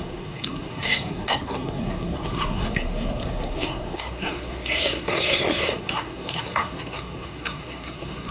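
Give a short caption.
Close-up eating sounds of two people eating momo dumplings in soupy achar sauce with spoons: chewing, lip smacks and a few louder slurps, with the odd spoon click against a plate. A steady low hum runs underneath.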